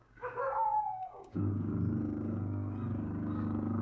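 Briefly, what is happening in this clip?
Washing-machine wash motor running on the timer with a steady electric hum.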